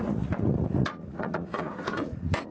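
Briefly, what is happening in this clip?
Irregular clanks, knocks and scrapes on the steel sheet-metal body of a Kobelco SK160LC excavator as a man grips its panels and hauls himself up onto it.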